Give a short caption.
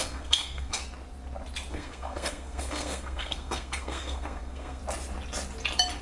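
Wet mouth sounds of someone eating soft braised pork belly and glass noodles: irregular smacking, squelching chewing and sharp lip clicks, over a steady low hum.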